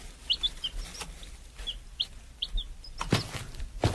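Birds chirping with short, high calls, scattered several times through a quiet outdoor ambience, with a sharp click about three seconds in.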